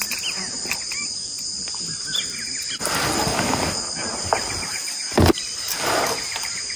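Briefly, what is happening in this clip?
A steady high insect drone.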